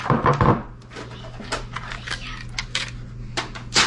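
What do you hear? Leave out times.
Hands handling wires and small connector parts.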